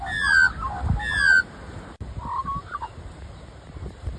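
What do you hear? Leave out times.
Australian magpie calling.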